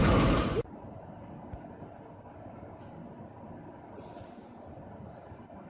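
Heavily loaded barbell with bumper plates dropped to the rubber gym floor after a deadlift: one loud crash that lasts under a second. Quiet room sound follows, with a few faint hisses.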